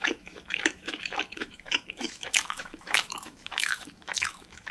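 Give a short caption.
Close-miked bites and crunchy chewing of a Mom's Touch Real Beef Burger.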